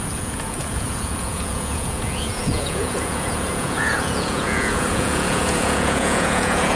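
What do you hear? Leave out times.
Lakeside ambience: birds chirping and calling over a steady rush of wind and water.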